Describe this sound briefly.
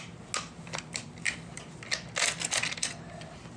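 Sharp plastic clicks and knocks as toy train cars are set back on plastic track.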